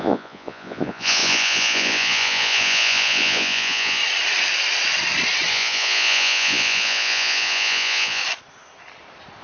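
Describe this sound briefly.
Foaming coil cleaner sprayed from a hand-held spray wand onto a heat pump's outdoor condenser coil.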